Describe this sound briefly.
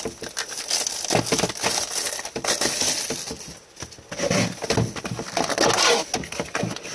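Crinkling and rustling of cardboard and wrapped card packs as a hockey card box is opened and its packs are pulled out by gloved hands, in irregular bursts with short pauses and small clicks.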